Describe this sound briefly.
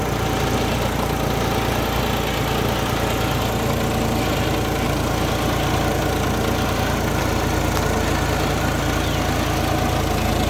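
John Deere 5050E tractor's three-cylinder diesel engine running steadily under load, pulling a cassava planter through tilled soil.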